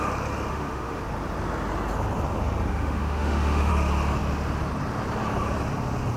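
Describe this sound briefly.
Road traffic passing close by: cars and motorcycles going by one after another, each pass swelling and fading over a steady low engine hum.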